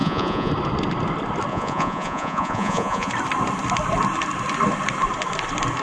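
Underwater sound around scuba divers: regulator exhaust bubbling, over a dense crackle of fine clicks and a steady hum.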